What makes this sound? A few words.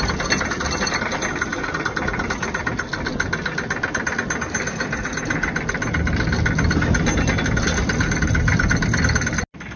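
engine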